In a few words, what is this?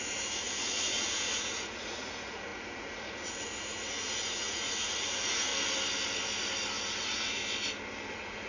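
wood lathe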